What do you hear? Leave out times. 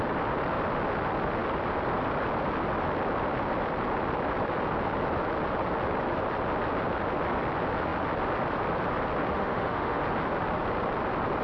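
Loud, steady wind rush and propeller noise picked up by a camera mounted on a Durafly Tundra electric RC plane in flight, with a faint steady tone running under it.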